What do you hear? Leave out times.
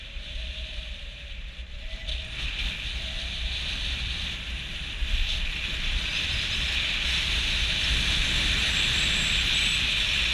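Wind buffeting a helmet-mounted GoPro and skis hissing over groomed snow during a fast downhill ski run.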